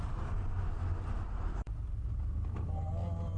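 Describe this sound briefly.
Road noise of a moving vehicle heard from inside: a loud steady low rumble with rushing tyre and wind noise.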